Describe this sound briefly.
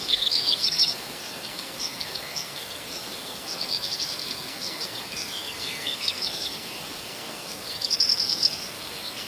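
Songbirds singing in the dawn chorus.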